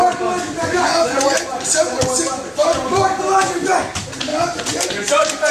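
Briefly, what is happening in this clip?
Many men's voices shouting over one another, recruits and drill instructors, with scattered clicks and taps of gear being handled.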